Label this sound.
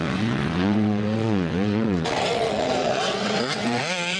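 dirt bike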